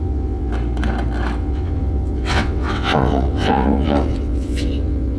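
Toasted sandwiches handled and set down on a wooden cutting board: a handful of faint knocks and scrapes in the middle stretch, over a low steady hum.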